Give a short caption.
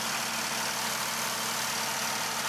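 FG Wilson XD27 diesel generator set running steadily at constant speed with its canopy doors open.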